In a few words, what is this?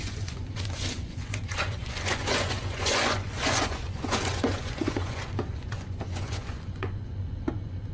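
paper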